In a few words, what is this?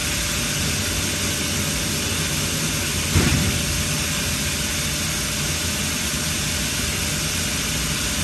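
machine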